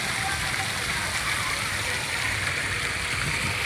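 Steady rushing of a man-made waterfall, with faint voices in the background.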